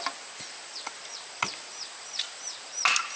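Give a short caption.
Bamboo being chopped with a blade.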